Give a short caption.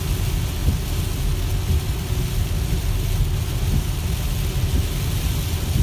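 Cabin noise of a Tesla Model X at highway speed in heavy rain: a steady low rumble of tyres on the wet road with a hiss of rain and spray on the car.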